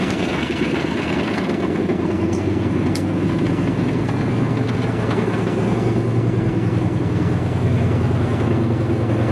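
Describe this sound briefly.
M4 Sherman tank running and driving slowly over gravel, its engine working steadily.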